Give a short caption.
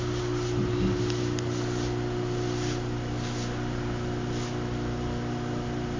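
Steady low electrical hum, with a few faint clicks early.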